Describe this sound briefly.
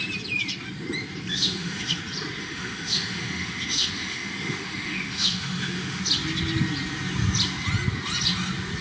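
Birds chirping.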